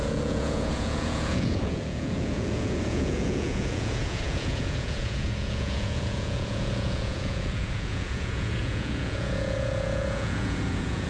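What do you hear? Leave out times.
Motorcycle engine running under way, its pitch rising and falling as the revs change, over a steady rush of wind noise.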